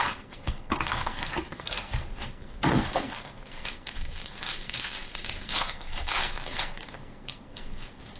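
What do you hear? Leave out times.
Crinkling and tearing of Bowman Draft trading-card pack wrappers being handled and opened, in irregular crackles.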